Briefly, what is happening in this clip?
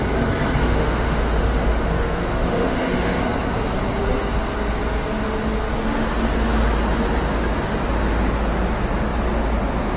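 JR East E217-series electric train pulling out of a station, its Mitsubishi IGBT VVVF inverter whining in pitched tones that climb as it accelerates, over the rumble of wheels on rail.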